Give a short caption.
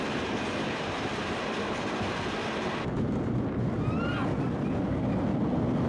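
Big Thunder Mountain mine-train roller coaster cars running on the track, a steady rumble and rattle of the wheels.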